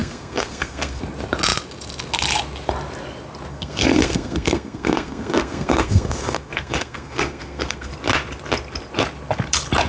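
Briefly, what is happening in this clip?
Tanghulu being eaten: the hard candied-sugar shell on the fruit cracking between the teeth in many sharp, irregular crunches, with chewing between them.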